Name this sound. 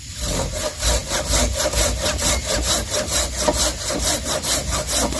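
hand saw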